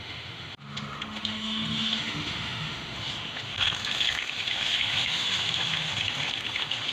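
Flour-battered giant prawns deep-frying in a wok of hot oil: a continuous sizzle with crackling. It gets louder after about a second, with a cluster of sharp spattering crackles around three and a half seconds in.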